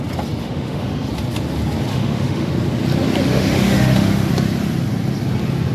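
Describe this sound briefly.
Street traffic: motor vehicles passing on a city road, a low engine hum that swells and fades several times.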